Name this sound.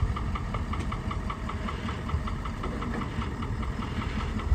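truck engine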